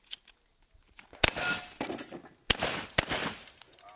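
Three shotgun shots: the first about one and a half seconds in, then two more close together, about half a second apart, each followed by a short trailing echo.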